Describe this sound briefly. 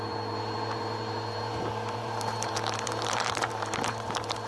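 Bissell Helix vacuum running steadily through its hose and wand with a constant motor hum, sucking up paper bits, pom-poms and glitter off a rug.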